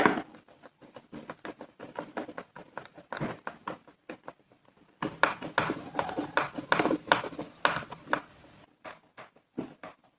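Hand screwdriver driving small screws through a metal draw latch into a wooden box: faint, irregular clicking and scratching as the bit turns in the screw heads, with a short break about four seconds in.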